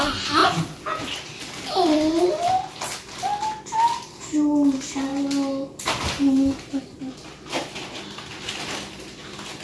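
A young child's wordless vocalizing: a few gliding sounds, then several short held tones, with a few light clicks. It tails off in the last couple of seconds.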